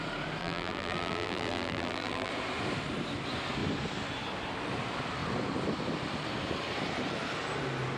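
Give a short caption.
City buses and traffic moving through an intersection, their engines running over road noise.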